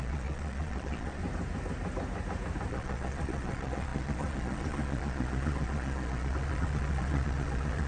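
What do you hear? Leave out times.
Panasonic top-loading washing machine in its spin cycle.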